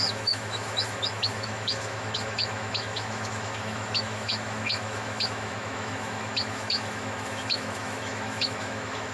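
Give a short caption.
Chick peeping from a pipped egg as it hatches.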